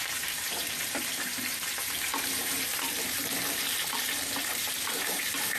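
Potato, papaya and carrot chunks sizzling in hot oil in a kadai, with a wooden spatula scraping and knocking against the pan in scattered short clicks as the vegetables are stirred.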